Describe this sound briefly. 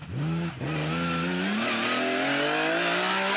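Rally cars, Mitsubishi Lancer Evolutions among them, driven hard along a stage one after another. Their turbocharged four-cylinder engines rev up and drop back repeatedly through gear changes, the pitch climbing and falling many times.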